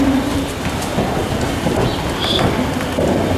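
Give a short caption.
A horse walking on the sand footing of an indoor riding arena, its hoofbeats landing as soft, irregular knocks.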